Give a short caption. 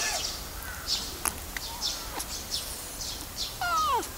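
Outdoor bird calls.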